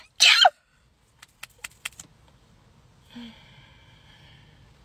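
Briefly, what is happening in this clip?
Close-up handling of a click-pen makeup applicator: sharp plastic clicks.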